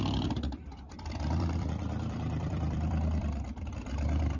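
Supercharged LS V8 in a classic Mini running loud under throttle as the car pulls away. The revs drop off briefly about a second in and again near the end.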